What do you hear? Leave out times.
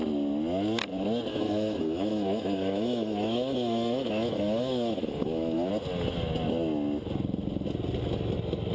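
Enduro dirt bike engine running under the rider, its pitch rising and falling over and over with the throttle on a forest trail.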